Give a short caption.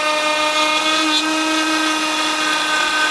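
Fox Alien trim router on a Masuter 3S desktop CNC, spinning a quarter-inch end mill as it mills a pocket in white oak. It gives a steady high whine.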